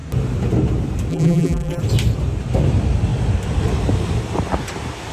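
Wind buffeting the microphone outdoors: an uneven low rumble, with a few faint clicks.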